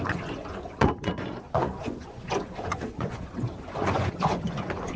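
Choppy sea slapping irregularly against a small boat's hull, with wind on the microphone.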